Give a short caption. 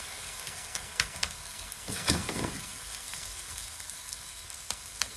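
Butter and börek dough sizzling steadily on a hot copper tray (sini) over embers.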